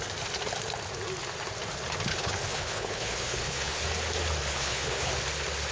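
Land Rover Freelander 2 descending a steep slope of loose slate: wind buffeting the microphone, scattered clicks of stones under the tyres, and from about halfway the low steady hum of its engine as it reaches the bottom.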